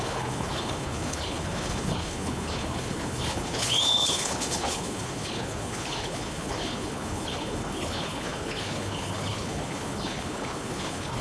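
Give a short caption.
Outdoor natural ambience: a steady, evenly repeated series of short high chirps.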